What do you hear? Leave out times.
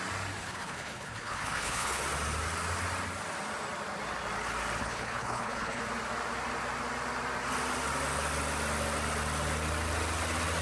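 First-generation Dodge Ram's 5.9 L Cummins 12-valve inline-six turbo diesel, with its injection pump turned up, running on a chassis dyno.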